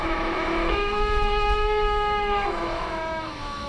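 The Grand Éléphant, a giant wooden mechanical elephant, giving a long pitched sound with overtones. It steps up in pitch about a second in, holds, and slides back down after the middle.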